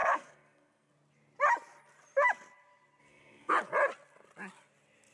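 Doberman barking at a snake: about six short, sharp barks, two of them in quick succession about three and a half seconds in.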